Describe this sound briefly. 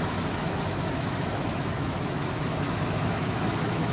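Diesel locomotive engine running steadily.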